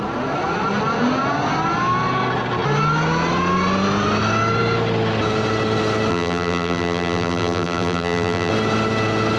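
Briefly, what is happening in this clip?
Tractor engine and Claas Disco disc mower-conditioner winding up.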